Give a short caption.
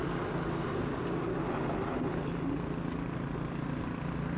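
Pickup truck engine running steadily as the truck plows snow.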